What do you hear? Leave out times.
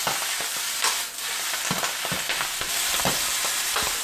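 Garlic and leafy greens stir-frying in a hot wok: a steady sizzle with repeated clinks and scrapes of a metal ladle against the pan.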